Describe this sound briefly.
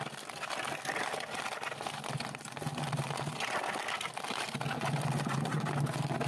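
Small metal scraper chipping and scraping a dried, cracked crust of dirt off a vacuum cleaner's casing: a dense run of scratching and crumbling.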